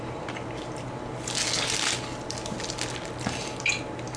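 A person chewing food close to the microphone: wet mouth sounds and small clicks, with a denser crunchy stretch of about half a second about one and a half seconds in.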